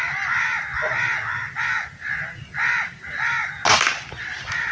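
A bird repeats a harsh cawing call about twice a second. About three and a half seconds in, a single loud shotgun shot goes off at a dove, followed by a few light knocks and clicks.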